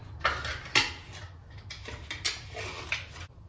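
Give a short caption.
Kitchen handling sounds: a few sharp clicks and knocks as spice containers and a spoon are handled, with crinkling as the foil seal is peeled off a plastic tub of curd.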